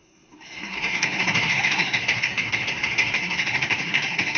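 Homemade syringe steam engine running: a fast, even rattle of the syringe plunger shuttling in its barrel as it turns a CD flywheel, starting about half a second in.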